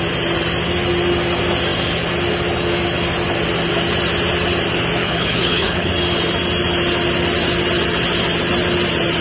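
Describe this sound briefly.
Bulldozer's diesel engine running at a steady pitch, a continuous drone that holds even throughout.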